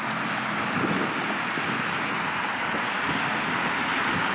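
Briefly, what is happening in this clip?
Jet airliner's engines at takeoff power as it lifts off and climbs away: a steady rushing noise that grows slightly louder, with wind buffeting the microphone.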